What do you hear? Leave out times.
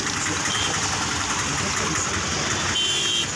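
Auto-rickshaw's small engine running with a steady, rattly pulse, heard from inside the open cab over street traffic.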